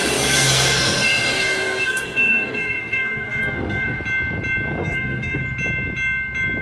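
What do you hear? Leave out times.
SMART Nippon Sharyo diesel multiple unit departing.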